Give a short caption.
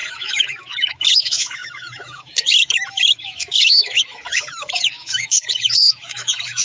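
Budgerigars chattering and warbling.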